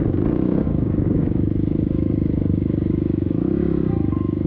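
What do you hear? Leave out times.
TM EN300Fi fuel-injected four-stroke single-cylinder dirt bike engine under load, revving up and falling back several times as it climbs a rocky trail, with clattering from stones and the chassis.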